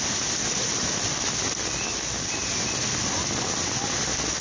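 Torrential rain pouring down onto a paved street and pavement, a steady, dense rush of falling water.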